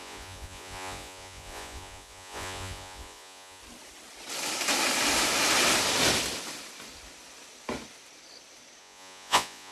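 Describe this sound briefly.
Machete chopping at bamboo poles.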